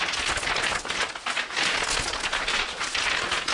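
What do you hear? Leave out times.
Dense, irregular crinkling and crackling noise.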